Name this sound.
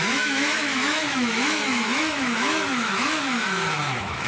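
model boat engine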